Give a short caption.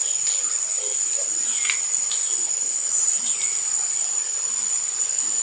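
Forest insect chorus.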